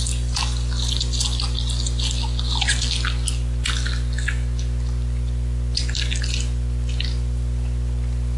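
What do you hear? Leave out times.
Close, wet chewing and mouth sounds of someone eating jeungpyeon, soft steamed rice cakes: irregular clusters of small smacks and clicks with pauses between them, over a steady low hum.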